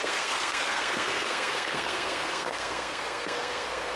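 Steady rush of flowing stream water, with faint scattered ticks and drips.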